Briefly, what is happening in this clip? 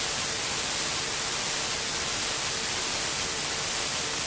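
Loud, steady static hiss, brightest in the treble, with a faint steady tone underneath.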